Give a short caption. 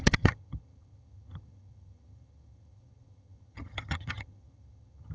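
Fingers handling an action camera right at its microphone.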